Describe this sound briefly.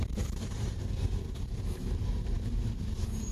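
Bus engine and tyres on a wet road heard from on board, a steady low rumble.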